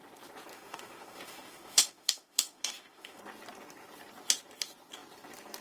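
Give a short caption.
Kitchen knife chopping shallots and garlic on a wooden cutting board.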